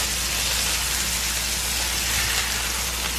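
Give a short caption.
Pork chops sizzling in a dry nonstick frying pan, frying in the fat they give off with no oil added.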